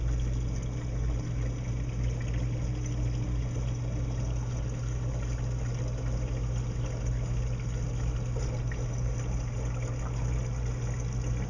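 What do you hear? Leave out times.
Reef aquarium water pouring and trickling steadily over a constant low hum.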